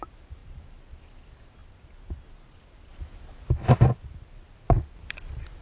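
Sound picked up by a camera held underwater in shallow lake water: a low, steady rumble, with a quick cluster of knocks about three and a half seconds in and one more knock a second later.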